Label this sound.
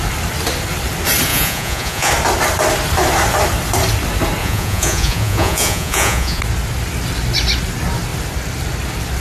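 cooking pan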